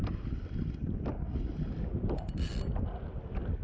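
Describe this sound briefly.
Wind buffeting the microphone and water lapping against a kayak hull, with scattered clicks and knocks from a spinning reel being wound while a fish is played on a bent rod.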